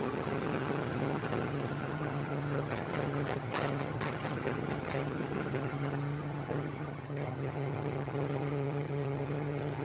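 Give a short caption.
V8 Star Jaguar race car's V8 engine heard from inside the cockpit under hard acceleration, its pitch climbing and dropping sharply at several upshifts.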